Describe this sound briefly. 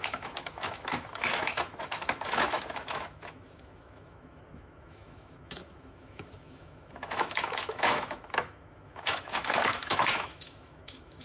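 Plastic toy train track pieces clicking and clattering against each other and the plastic packaging tray as they are handled. The clicks come in five spells of rapid clatter with quieter pauses between.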